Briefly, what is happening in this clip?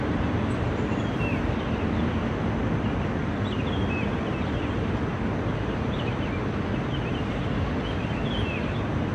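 Steady outdoor city background: a low rumble of distant traffic with many faint bird chirps over it.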